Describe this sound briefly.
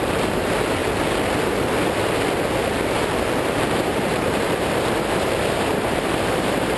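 Suzuki DR650 motorcycle riding on a dirt road: a steady wind rush on the microphone over the engine, with no breaks or distinct events.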